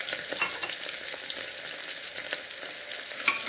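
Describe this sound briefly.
Freshly added sliced onions sizzling in hot oil in a pressure cooker, a steady frying hiss with scattered small crackles.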